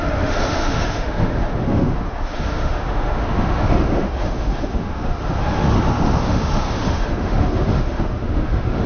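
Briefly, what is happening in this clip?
Yamaha R15 sport motorcycle's single-cylinder engine running as it rides through slow traffic, under a steady loud rumble of wind and road noise on a helmet or bike-mounted microphone.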